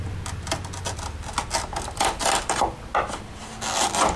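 Razor blade scraping and slicing old urethane window adhesive off the sheet-metal window flange of a car body: a run of irregular scrapes and small clicks, a few sharper strokes about halfway and again near the end.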